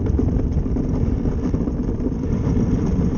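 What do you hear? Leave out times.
Ice boat running under sail, its runners rumbling and rattling over the lake ice and shaking the wooden hull in a steady, loud noise.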